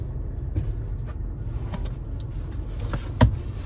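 Scattered light knocks and rustles of someone shifting about and handling things inside a car, the loudest knock about three and a half seconds in, over a low steady rumble.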